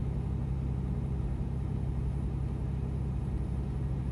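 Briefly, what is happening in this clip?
Steady engine and road noise of a vehicle driving on an interstate highway.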